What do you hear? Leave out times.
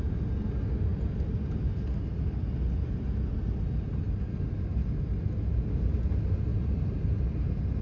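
Airbus A380 cabin noise on final approach: a steady low rumble of the engines and rushing air, heard from inside the cabin.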